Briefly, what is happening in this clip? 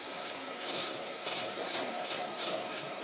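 Biglia B301 CNC lathe running with a steady hum and several steady tones, its spindle turning.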